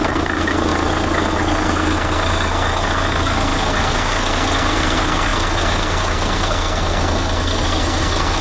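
Mercedes-Benz Actros 1843's V6 diesel engine idling steadily, left running to warm up.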